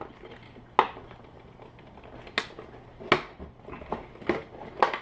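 Sharp plastic clicks and knocks at irregular spacing, about half a dozen, as a radio-control transmitter is worked loose from its molded plastic packaging tray.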